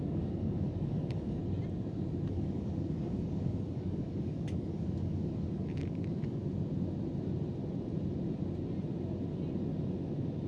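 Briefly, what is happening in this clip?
Steady cabin noise of a jet airliner in cruise flight, the even rumble of engines and airflow heard from a window seat.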